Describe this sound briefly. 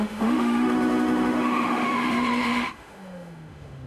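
Hatchback doing a burnout in the water box.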